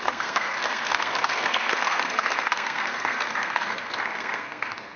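Audience applauding in a hall, starting at once and dying away over the last second or so.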